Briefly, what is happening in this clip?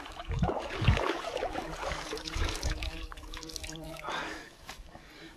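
Shallow water splashing and trickling, scooped up by hand and running back off, as when washing the face in a stream.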